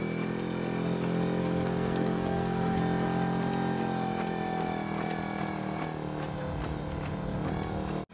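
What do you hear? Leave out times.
Engine of an LS3 legged robot running, a steady, loud drone whose pitch drifts slightly up and down as the robot walks.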